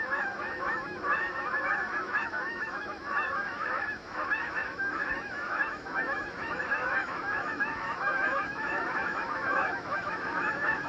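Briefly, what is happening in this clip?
A flock of Canada geese honking continuously, many calls overlapping into a dense, unbroken chorus.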